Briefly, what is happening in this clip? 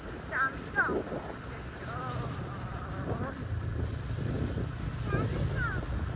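Wind buffeting the microphone over the steady low running of a motor scooter, with snatches of voices now and then.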